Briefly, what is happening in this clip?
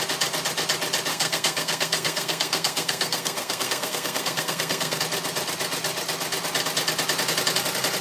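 CNY computerized embroidery machine stitching a design: a rapid, even needle clatter with the motor's steady hum underneath.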